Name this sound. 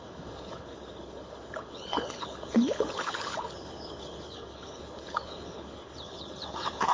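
fish splash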